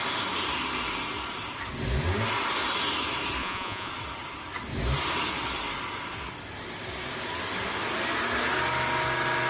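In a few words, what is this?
car engine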